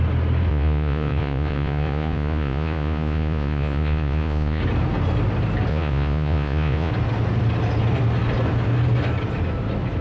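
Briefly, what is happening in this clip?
Steady engine drone and road rumble inside a moving bus. The low engine note swells and eases a few times, with small rattles mixed in.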